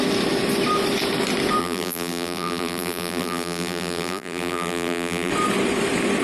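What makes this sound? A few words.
patient monitor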